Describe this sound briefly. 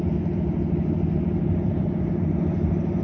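SM42 diesel shunting locomotive running as it moves with a rake of passenger coaches.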